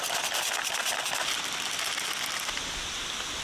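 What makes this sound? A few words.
spoon and bowl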